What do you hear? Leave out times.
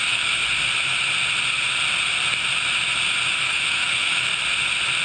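Sikorsky HH-60 Pave Hawk helicopter in steady forward flight: an even, unbroken drone of its twin turboshaft engines, rotor and rushing air, heard through a camera mounted on the outside of the airframe.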